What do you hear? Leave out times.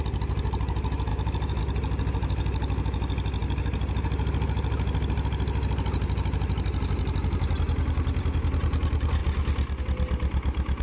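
TAFE 30 DI tractor's three-cylinder diesel engine running steadily under load, pulling a rotavator through the mud and water of a flooded paddy field.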